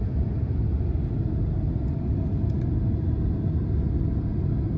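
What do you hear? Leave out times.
Steady low rumble of a Boeing 767-300's cabin on final approach, the engines and airflow heard from a window seat.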